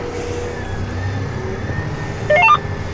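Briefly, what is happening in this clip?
John Deere tractor engine running steadily under load, heard from inside the cab, while it pulls a moldboard plow through the ground.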